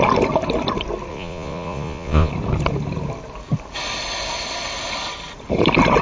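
Scuba diver breathing through a regulator underwater: a burst of crackling exhaust bubbles that fades, a quieter stretch, a steady hiss of inhalation about four seconds in, then another burst of bubbles near the end.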